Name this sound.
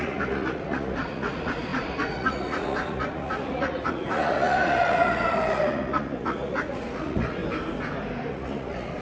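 rooster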